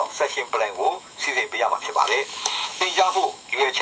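Speech: a voice reading out a slide lecture, played back through a laptop's small speaker and picked up by the camera.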